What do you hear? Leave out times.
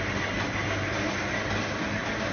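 Preserved wooden Brooklyn Rapid Transit elevated subway cars rolling along a station platform: a steady low rumble of wheels and motors.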